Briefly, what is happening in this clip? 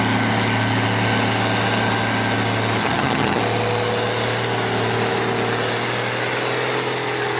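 Case Agri King 1175 farm tractor's diesel engine running hard and steady under full load as it pulls the weight sled.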